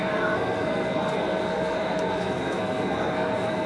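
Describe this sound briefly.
Steady drone inside the cabin of a taxiing Embraer 170 jet, its twin engines at idle with the cabin air running, a constant hum running through it.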